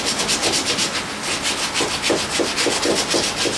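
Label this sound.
cloth rubbing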